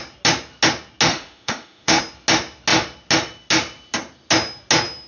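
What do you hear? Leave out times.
Hand hammer striking steel during a gas mono shock absorber repair.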